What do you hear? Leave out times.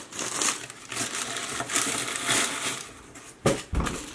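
Plastic bubble wrap crinkling and crackling as it is handled.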